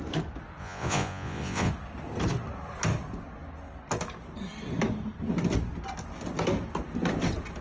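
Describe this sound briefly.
Metal tool chest drawers sliding open and shut on their runners, with a string of sharp knocks and clunks.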